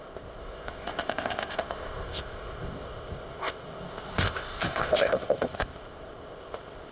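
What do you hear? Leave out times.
Ballpoint pen scratching on paper in short strokes.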